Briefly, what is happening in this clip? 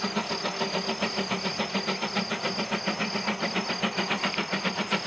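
The C11 steam tank locomotive pulling away from a station.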